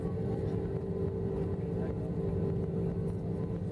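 Airbus A321's jet engines running at taxi power, heard inside the cabin over the wing: a steady, even drone with a constant low hum.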